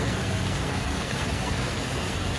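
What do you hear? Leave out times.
Water running steadily along a wooden gem-fossicking sluice trough, a sieve being worked in it.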